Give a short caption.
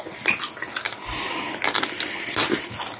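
Close-up eating sounds: a person biting into and chewing a slice of Domino's pizza, with scattered soft crunches of the crust and wet mouth clicks.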